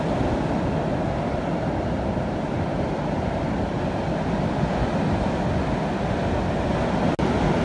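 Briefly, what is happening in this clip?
Sea surf breaking against the rocks at the foot of a cliff, mixed with wind rumbling on the microphone: a steady rush of noise.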